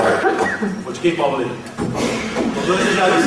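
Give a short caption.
Actors' speech on stage, broken by coughing.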